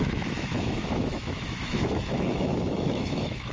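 ATR 72-200 turboprop freighter rolling out on the runway after touchdown: a steady engine and propeller drone as it passes close by, with an uneven low rumble of wind on the microphone.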